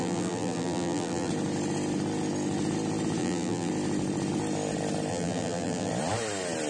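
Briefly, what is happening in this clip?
Two-stroke chainsaw engine idling steadily.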